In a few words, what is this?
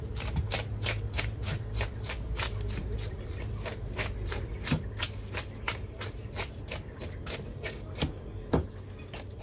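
fish descaling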